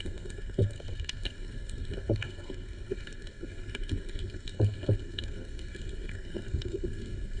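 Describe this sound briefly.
Underwater sound picked up by a submerged camera over a coral reef.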